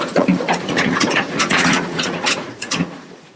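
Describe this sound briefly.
A large translucent plastic sheet crackling and rustling as it is dragged across grass.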